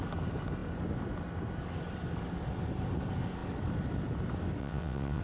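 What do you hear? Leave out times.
Motor scooter engine running while riding along a street among other traffic.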